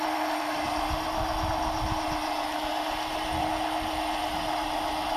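A motor running steadily, holding one unchanging pitch, over a haze of noise and low rumble.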